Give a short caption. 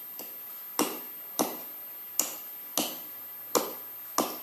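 Hand-cut chops into a coconut palm trunk.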